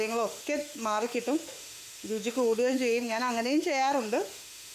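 Speech in the narrator's voice most of the way through, over cabbage sizzling as it is stir-fried in a pan with a wooden spatula; the sizzling shows between phrases, about a second in and near the end.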